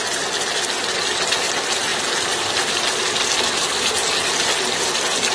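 Tomato sauce bubbling and sizzling in a saucepan at a boil, a steady hiss with small pops.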